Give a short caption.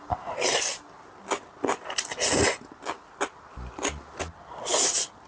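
A person slurping thick instant jjajang noodles.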